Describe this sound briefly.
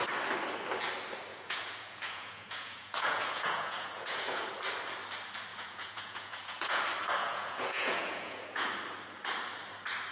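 Table tennis ball repeatedly served with a paddle.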